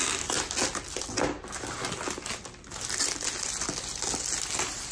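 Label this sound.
cellophane wrap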